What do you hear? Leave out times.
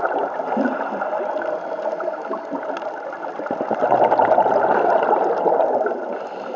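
Scuba divers breathing through their regulators underwater.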